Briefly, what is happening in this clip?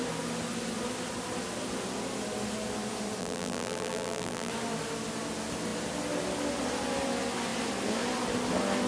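A pack of four-cylinder dirt-track race cars running under green, their engines blending into a drone of several pitches that rise and fall.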